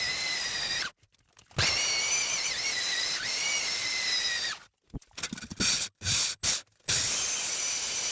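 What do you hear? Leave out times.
Handheld diamond core drill boring into a stone wall: a steady high motor whine over the grinding of the bit in the rock, its pitch sagging briefly under load. The sound cuts off abruptly several times and comes back each time.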